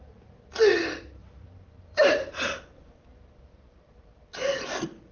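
A woman sighing and gasping: three short breathy sounds with silence between them, the second the loudest.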